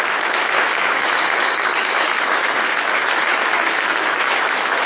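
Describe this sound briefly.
A large audience applauding steadily in a standing ovation, a dense continuous clapping that holds at the same level throughout.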